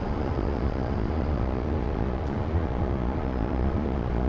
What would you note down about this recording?
hamburg dammtor station, train to berlin arriving at track 4